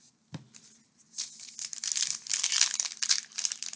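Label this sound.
card pack wrapper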